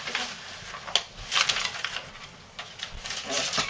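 Paper rustling and crinkling in quick irregular bursts as a child pulls paper out of an opened present. There is one sharp tick about a second in.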